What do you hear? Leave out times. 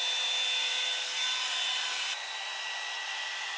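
Two blow dryer brushes running one after the other, each a steady rush of air with high whining tones. The first, the Revlon One Step, starts suddenly and is the louder of the two.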